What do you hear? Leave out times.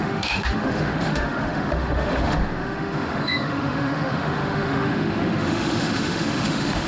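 Steady machine hum and whir that shifts slightly in tone at several points.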